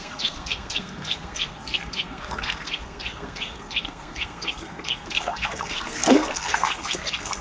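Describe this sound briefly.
River water trickling and pouring.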